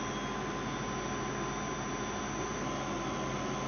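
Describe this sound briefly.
Steady drone of chilled water pumps and their electric motors running, a broad rushing hum with a thin steady whine over it.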